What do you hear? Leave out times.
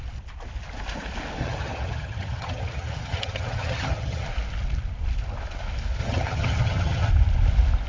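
Wind buffeting the microphone in a steady low rumble over the rush of shallow creek water.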